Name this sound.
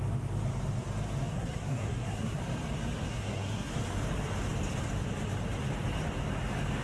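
truck engine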